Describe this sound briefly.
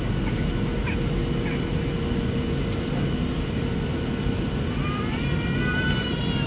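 Steady cabin roar of a Boeing 737-700 in flight, its CFM56 engines and the airflow heard from a seat over the wing.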